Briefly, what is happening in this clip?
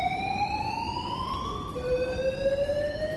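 Building evacuation alarm sounding.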